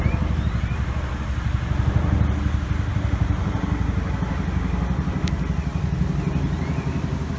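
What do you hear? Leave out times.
Boeing CH-47 Chinook tandem-rotor helicopter flying overhead, its rotor blades beating in a rapid, steady pulse over the low rumble of the engines.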